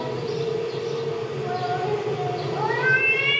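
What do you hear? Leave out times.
Domestic cats yowling at each other in a face-off, played back from a video. There are long, wavering caterwauls.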